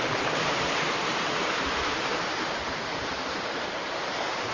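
Water rushing steadily through a canal lock's gates, an even loud rush that turns slightly duller about three seconds in.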